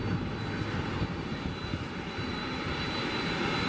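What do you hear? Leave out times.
ATR twin-turboprop airliner climbing out at takeoff power: a full engine and propeller roar with a thin high whine.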